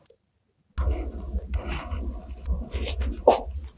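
Silent for the first second, then plastic-gloved hands working soft dough on a worktop: rubbing and light scratching with small clicks, and one louder tap about three and a half seconds in.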